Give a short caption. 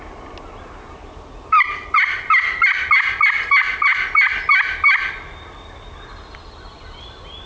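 Hen-turkey calling on a hand-held friction turkey call, worked in sharp, irregular cuts to provoke a gobbler into answering.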